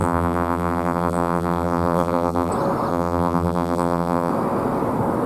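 Distant rumble of an approaching CSX freight train's diesel locomotives, steady and even. Faint high ticks repeat every second or so above it.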